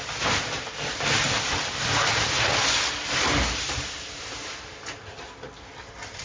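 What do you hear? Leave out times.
Packaging being handled during an unboxing: plastic wrapping rustling and cardboard scraping in irregular bursts.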